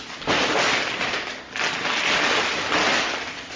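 Handling noise: irregular rustling in bursts as things are picked up and carried, with a sharp knock at the start and another near the end.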